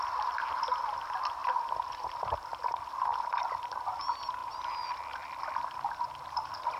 Rukliai, Lithuania, lake Giedrys underwater